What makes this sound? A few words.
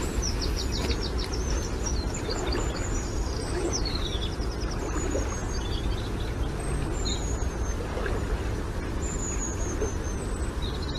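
birds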